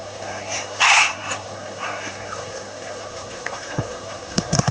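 An excited baby lets out one short, breathy squeal about a second in, over a steady low hum. Near the end come a run of soft knocks and rustles.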